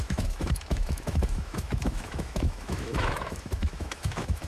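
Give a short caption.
Hoofbeats of two horses walking, an irregular clip-clop, with three short horse calls among them.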